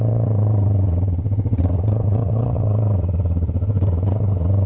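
Kawasaki Ninja 500R's parallel-twin engine running while the bike is ridden, its note rising and falling with the throttle, with a few brief clicks. It is running on a freshly rebuilt carburettor with no air filter fitted.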